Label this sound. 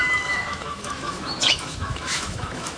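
chicken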